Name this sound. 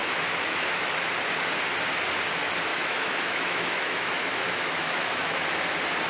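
hiss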